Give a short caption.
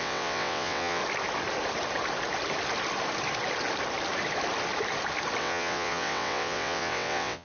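Shallow stream running over rocks.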